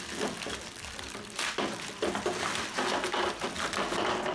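Clear plastic bag rustling and crinkling as hands unwrap small hard plastic parts, with irregular clicks and knocks of the plastic pieces against each other and the table.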